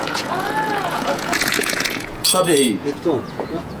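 Tea poured in a stream from a stainless steel teapot into a glass, splashing as it fills, then a short sharp clatter about two and a half seconds in.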